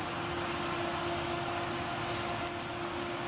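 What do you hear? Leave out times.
Claas Jaguar 970 forage harvester's V8 engine and chopper running steadily under load as it chops a standing crop. A tractor pulling the silage trailer alongside runs with it. The whole is a loud, even drone with a constant hum.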